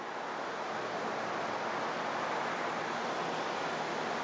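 Steady rushing noise of a Model 230 high-speed vertical bandsaw running with no workpiece in the cut, its 3/4-inch scallop-edge knife blade travelling at about 3,000 feet per minute. The noise swells over the first couple of seconds, then holds even.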